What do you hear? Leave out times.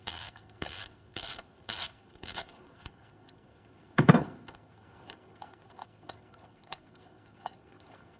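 Ratchet clicking as a spark plug is loosened through a socket extension and spark plug socket.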